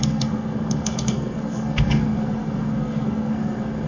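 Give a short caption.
Computer keyboard keys pressed in short quick runs of clicks.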